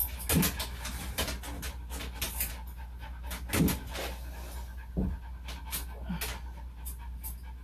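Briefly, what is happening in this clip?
A small senior Maltese/Shih-Tzu dog panting.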